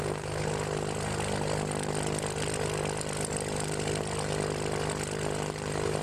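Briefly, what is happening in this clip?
A Cessna 210's six-cylinder Continental IO-550 engine and propeller run steadily at taxi power as the plane taxis away.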